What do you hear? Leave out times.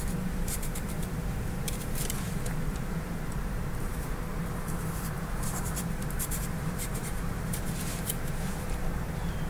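Long sushi knife slicing and carving a raw carrot held in the hand: clusters of crisp, quick cutting clicks as the blade shaves through the hard carrot, over a steady low hum.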